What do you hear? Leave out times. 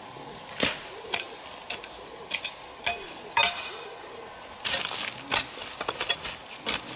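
Irregular chopping blows, some single and some in quick runs, over a steady high chirring of insects.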